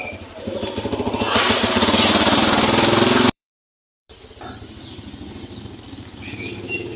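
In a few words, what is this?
engine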